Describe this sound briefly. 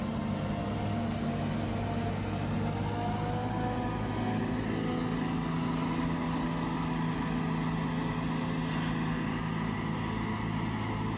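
Claas Jaguar 960 forage harvester with a Direct Disc mower header working close by, its engine running at a steady, loud drone under load as it chops whole-crop cereal, with a Massey Ferguson 8690 tractor and forage wagon running alongside.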